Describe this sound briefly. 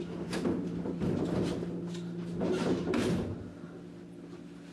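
Steady electrical hum from a stopped 115 series electric train's onboard equipment.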